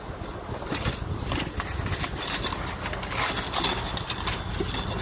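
Scattered light knocks and clinks as a brick hod loaded with perforated clay bricks is hoisted up onto a shoulder, over a steady low rumble.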